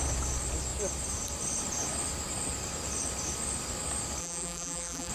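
Insects chirping: a steady high-pitched drone with a shorter chirp repeating a couple of times a second just below it.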